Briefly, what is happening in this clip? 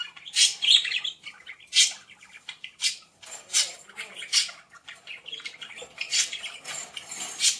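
Budgies chattering and warbling in a fast, continuous stream of short high chirps and squawks.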